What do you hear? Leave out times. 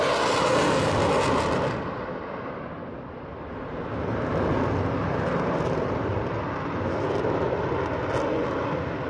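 Jet noise of a Lockheed Martin F-22 Raptor's twin Pratt & Whitney F119 turbofans as it flies past.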